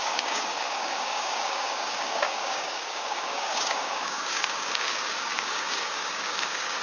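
Meat sizzling on a grill: a steady hiss with faint scattered crackles.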